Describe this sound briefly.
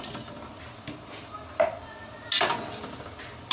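A cooking utensil stirring and knocking against the inside of an aluminium pot of chicken broth, with scattered clinks and scrapes.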